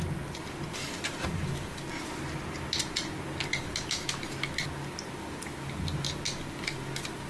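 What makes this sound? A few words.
wall switch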